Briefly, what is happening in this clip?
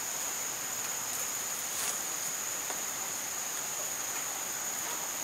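Insects droning steadily at a high pitch in a rural garden, a continuous even chorus with no breaks.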